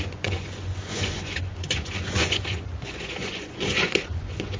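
Cloth ribbon and artificial flower stems rustling and crinkling as hands retie a striped ticking fabric bow, with a few small clicks over a low steady hum.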